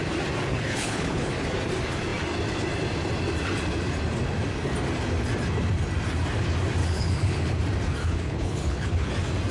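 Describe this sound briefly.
Freight cars of a long CP freight train rolling past on steel wheels: a steady rumble with a sharp click or clank now and then as the wheels cross the rail joints.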